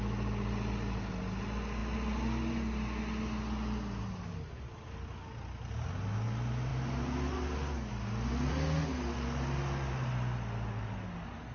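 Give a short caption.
Diesel engine of a Gehl telehandler revving up and easing back in about four long swells as it pushes a dead John Deere Model A tractor along on its forks.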